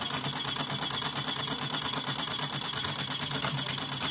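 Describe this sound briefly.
Electric slim cigarette-rolling machine switched on and running, its motor and tobacco-filling mechanism clattering in a fast, even rhythm as it stuffs tobacco into filter tubes.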